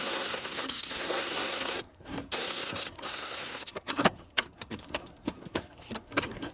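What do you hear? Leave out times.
Metal parts of a rusted gas grill knocking and clanking as it is taken apart.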